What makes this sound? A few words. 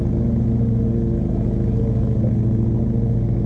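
boat motor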